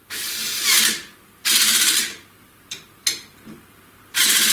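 Cordless drill-driver tightening the cap screws of a CNC router's spindle mount bracket in three short bursts of about a second each. The second and third are a rapid clatter: the driver's torque clutch slipping as the screws reach its set torque.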